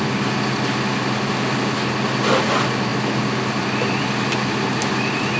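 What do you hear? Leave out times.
Fire engine running steadily, pumping water to the hose, under the hiss of the hose stream spraying the burning minivan.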